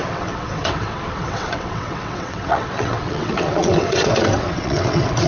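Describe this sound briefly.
Singer Heavy Duty sewing machine turned slowly by a hand-crank wheel, stitching through a leather strap. The mechanism and needle give a few irregular clicks and knocks.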